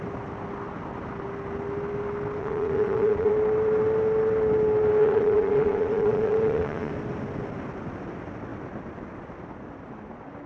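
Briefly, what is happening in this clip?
Yamaha R6 sport bike's inline-four engine at speed on track, with wind rush.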